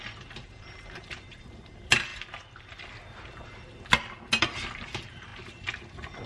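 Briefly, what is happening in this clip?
A metal spoon stirring chunks of pork in sauce in a stainless steel pan, clinking and scraping against the pan's sides at irregular intervals.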